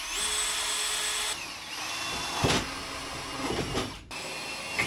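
Cordless drill spinning up with a rising whine and running steadily on a fiberglass housing, with a sharp knock about two and a half seconds in. It stops a little after four seconds.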